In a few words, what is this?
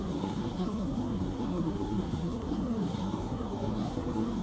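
helicopter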